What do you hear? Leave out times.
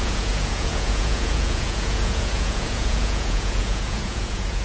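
TV static hiss.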